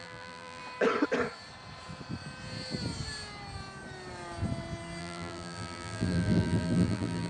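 Electric ducted-fan whine of a radio-controlled SkyAngel F-16 model jet in flight, its pitch gliding slowly downward through the middle and rising a little near the end. A brief loud noise breaks in about a second in, and a low rumble rises near the end.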